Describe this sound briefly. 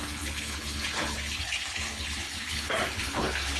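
Panko-breaded haddock fillets sizzling in hot oil in a frying pan.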